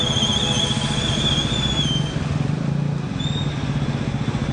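Motorcycle engines running in slow traffic with a steady, pulsing low rumble. A high, wavering whistle-like tone sounds over it for the first two seconds, and a shorter one comes about three and a half seconds in.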